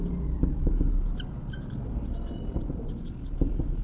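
Whiteboard marker writing: faint scratches and light ticks of the felt tip on the board, over a steady low rumble.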